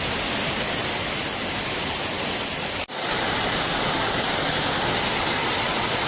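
Steady rushing hiss, cut off for an instant about two and a half seconds in; after that, a mountain stream rushing over rocks.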